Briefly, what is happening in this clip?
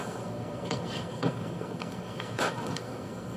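Scattered sharp clicks and taps, about seven in all, from small makeup items such as brushes, palettes and cases being handled and set down.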